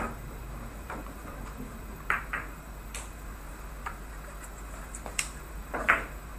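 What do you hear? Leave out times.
Billiard shot on a pocketless Italian billiards table.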